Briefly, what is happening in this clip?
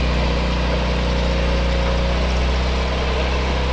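Audi RSQ concept car driving slowly as it turns around on its spherical wheels: a steady low hum with a faint, slightly wavering whine above it.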